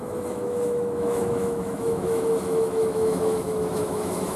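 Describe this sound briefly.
Bombardier CRJ-100ER's rear-mounted GE CF34 turbofans passing overhead on approach: a steady jet rumble and hiss with a whine that slowly drops in pitch as the aircraft goes by.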